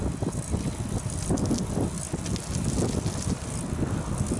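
Wind buffeting the microphone of a camera riding on a moving bicycle, over a steady low rumble from tyres and road, with light rattles.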